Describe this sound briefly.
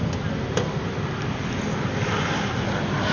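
A motor vehicle passing by.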